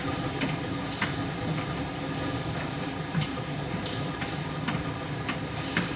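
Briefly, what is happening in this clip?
Miele PT 5136 tumble dryer running in its drying phase: a steady hum of motor and fan as the drum turns, with irregular light clicks and knocks from the load tumbling inside.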